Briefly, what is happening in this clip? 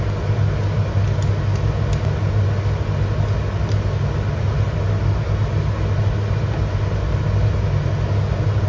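Steady low hum of a kitchen extractor fan running over a gas hob while a pot simmers.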